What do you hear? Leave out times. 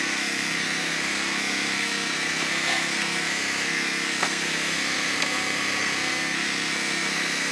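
A small engine running steadily at a constant speed, with a few faint knocks now and then.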